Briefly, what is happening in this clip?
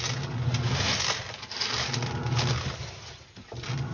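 Cat scratching and digging in pellet litter in a plastic litter box to cover its waste.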